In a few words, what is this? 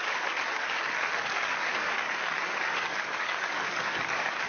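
applause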